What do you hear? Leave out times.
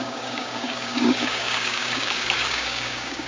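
Samsung washing machine's drain pump running with a steady low hum as water rushes out through the drain. The pump now runs on a jumper wire laid past a break in its yellow supply wire, so the washer is pumping out again.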